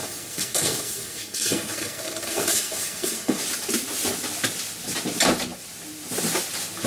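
Footsteps and knocks on a steep wooden ship's stairway, irregular thuds and creaks with one sharp loud knock about three-quarters of the way through.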